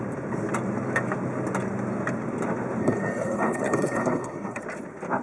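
Nissan Patrol 4x4 crawling over creek rocks, heard from inside the cab: the engine runs low and steady under irregular crunches and knocks of the tyres and body on rock and gravel. The knocks come thicker in the second half, with a couple of loud ones near the end.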